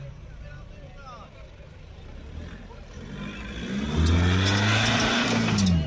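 Nissan Patrol 4x4's engine pulling the truck up out of a muddy trench: a low rumble at first, then revving harder about three seconds in and running loud for the last second and a half.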